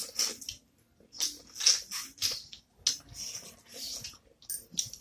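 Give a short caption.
Close-up chewing and lip-smacking of a person eating a curry meal by hand, heard as a quick, irregular run of smacks and clicks.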